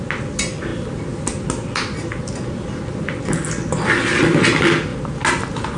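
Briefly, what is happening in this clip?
Scattered light clicks and rattles of test leads and alligator clips being handled.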